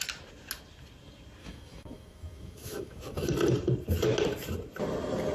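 Light clicks and knocks of a plastic cable tie gun and a small screwdriver being handled, mostly in a cluster about two and a half to four seconds in. A faint steady hiss follows.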